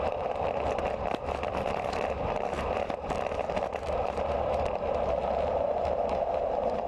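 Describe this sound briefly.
Steady wind rush and buffeting on a moving action camera's microphone during a fast road descent, with a low rumble and many small crackles throughout.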